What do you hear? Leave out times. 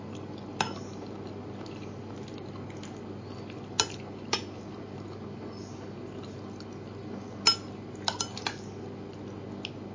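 Metal spoon clinking against a ceramic bowl of macaroni salad while eating: about a dozen sharp, irregular clinks over a steady low hum.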